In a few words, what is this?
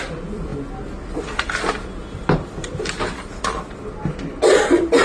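cough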